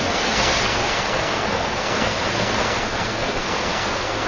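Steady rush of churning canal current and boat wake, with wind buffeting the microphone. A low, steady hum of the boat's Mercury outboard motor runs faintly underneath.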